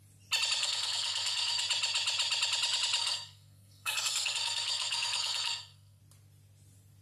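Caged tengkek buto kingfisher giving its long, loud, rapid rattling call, about seven notes a second. One burst ends just after the start, then two more follow, about three and two seconds long, before it stops; a low steady hum runs underneath.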